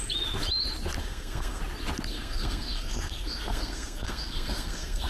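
Footsteps on a dirt woodland path, about two steps a second, with faint birdsong of short chirps and whistles.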